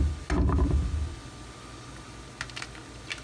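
An egg knocked against the rim of a nonstick frying pan, a sharp knock just after the start, then a few faint clicks. Near the end the raw egg drops into the hot coconut oil and starts sizzling loudly.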